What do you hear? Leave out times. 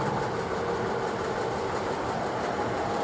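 Small diesel shunting locomotive running at idle while the turntable carrying it turns.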